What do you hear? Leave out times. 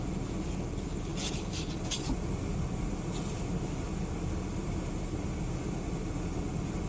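Car's heater and defroster fan blowing steadily with the engine idling, while ice on the windshield melts.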